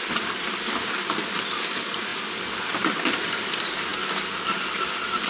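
Light rain falling on garden foliage, a faint steady hiss dotted with small drip taps, the sharpest about three seconds in. A few faint, very high, short chirps from small birds.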